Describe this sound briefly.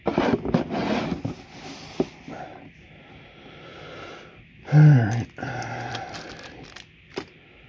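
Cardboard Elite Trainer Box being handled: scrapes, rubs and light knocks as the box and its lid are moved and set down.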